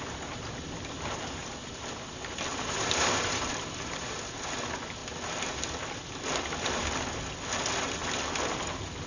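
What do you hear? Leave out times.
Heavy thunderstorm rain pouring down steadily, swelling louder several times.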